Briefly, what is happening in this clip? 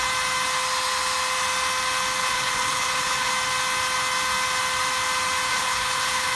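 Lathe motor running at a steady speed with an even whine.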